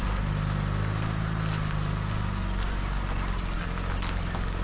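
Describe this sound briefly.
An engine running steadily at a low, even pitch, with scattered light clicks and knocks over it.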